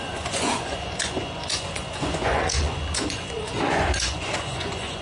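Close-miked eating sounds: wet chewing and slurping of a mouthful of rice and vegetables, with light clicks of wooden chopsticks against the bowl. Two longer slurping swells come about two and a half and about four seconds in.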